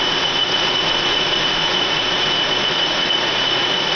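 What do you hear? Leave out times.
Metal lathe turning a shaft while a small-radius carbide insert plunges and cuts along it.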